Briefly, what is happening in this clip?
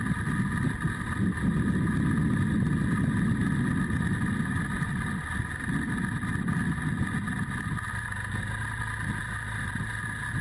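Adventure motorcycle engine running on the move, picked up by a camera mounted on the bike.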